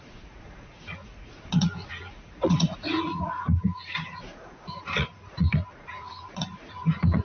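Computer mouse clicks and keyboard key taps, short and irregularly spaced, a few at a time, as a value is typed into a settings box.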